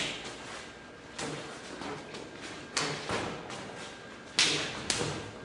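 Sharp slaps and thuds of open palms parrying straight left-right punches, several times, some in quick pairs.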